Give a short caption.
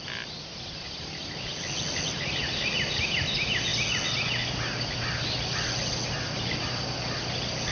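Insects chorusing in a grassy field.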